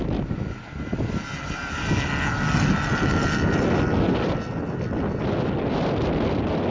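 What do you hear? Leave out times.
Skoda Fabia's engine running hard as the car is driven quickly through a cone slalom, with wind on the microphone.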